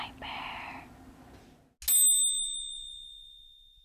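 A soft whispered "shh", then, about two seconds in, a single bright bell-like ding that rings out and fades over about a second and a half.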